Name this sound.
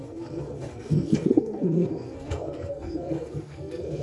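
pigeon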